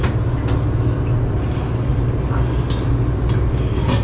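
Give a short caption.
Steady low rumble of a vehicle on the move, heard from inside, with loose items rattling.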